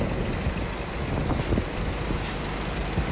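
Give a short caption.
2005 Scania R420 tractor unit's 12-litre straight-six diesel idling steadily.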